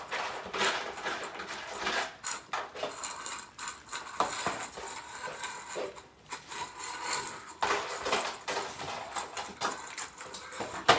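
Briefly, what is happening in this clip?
Dishes, cans and a metal utensil clinking and scraping with many small irregular knocks, as wet cat food is handled and mixed.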